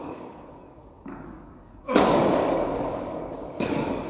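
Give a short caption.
Tennis ball hit back and forth with rackets in a rally.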